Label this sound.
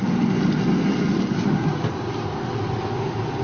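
machine hum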